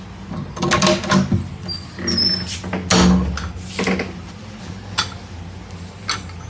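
Wooden interior door being opened and shut, with a creak and rattling clicks from the knob and latch and a sharp knock about two and a half seconds in, then a few light taps.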